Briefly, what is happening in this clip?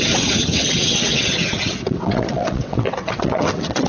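Boat's outboard motor running, with wind and water noise.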